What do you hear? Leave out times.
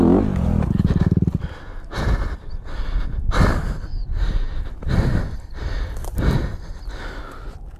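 Honda CRF250RX dirt bike's single-cylinder four-stroke engine pulling hard up a steep sandy hill climb, its pitch rising and falling with the throttle.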